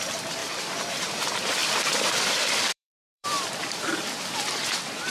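Macaques scuffling in dry leaf litter with a steady rustling hiss. A brief dropout to silence comes a little past halfway, then several short, thin squeaky calls that rise and fall in pitch.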